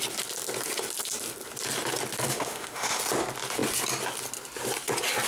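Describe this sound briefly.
Packing tape being peeled and torn off a cardboard box by hand, a run of crinkling, crackling and tearing, with the cardboard flaps and plastic wrapping rustling.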